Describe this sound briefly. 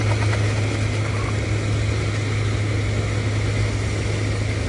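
A steady low hum under an even hiss, with a few faint ticks.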